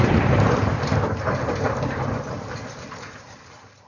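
Hiss and crackle with a low hum at the close of a hip-hop track, fading out steadily to near silence by the end.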